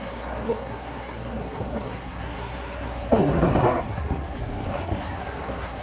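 Motorbike engine running steadily as it rides along, with wind on the microphone. A brief loud rush of noise a little over three seconds in.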